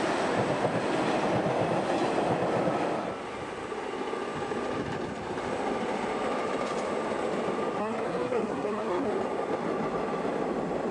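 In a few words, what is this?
subway train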